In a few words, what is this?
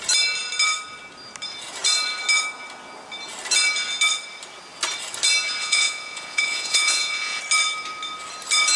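crossing bell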